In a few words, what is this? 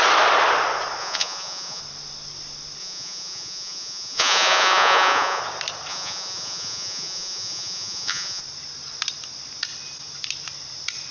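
revolver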